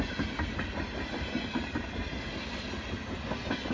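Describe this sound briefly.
Freight train of tank cars rolling past close by: steel wheels steadily clicking and rumbling over the rails, with no let-up.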